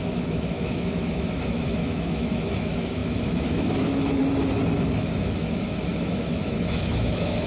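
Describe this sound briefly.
Industrial shop machinery running with a steady noise.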